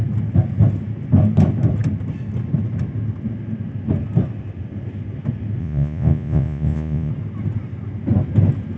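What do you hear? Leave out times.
Passenger train running, heard from inside the coach: a steady low rumble with scattered sharp knocks of the wheels on the track.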